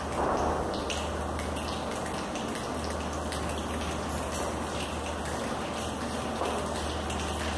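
Rain sound for a stage piece: a steady hiss with many small scattered clicks like falling drops.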